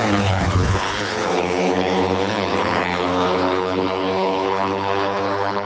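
Two drag-racing motorcycles launching and accelerating hard away from the start line. Their engines run at high revs, with the pitch climbing and dropping back several times in the first three seconds before holding high and steady.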